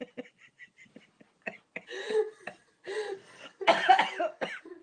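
A person's laughter: a quick run of laughs trails off, and after a short lull come three breathy bursts of laughter, the last about four seconds in and the loudest.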